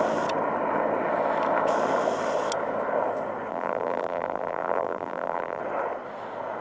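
A flight of Mi-8AMTSh twin-turbine military helicopters passing overhead: steady rotor and engine noise that fades over the second half as they fly away.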